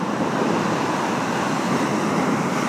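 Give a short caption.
Surf breaking and washing over shoreline rocks in a rough sea.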